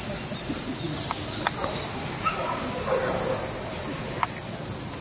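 Cicadas droning in a steady, high-pitched chorus, with a few faint short chirps over it.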